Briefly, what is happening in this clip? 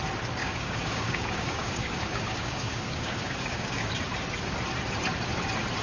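Steady rain falling, with scattered drop hits and a low steady hum underneath.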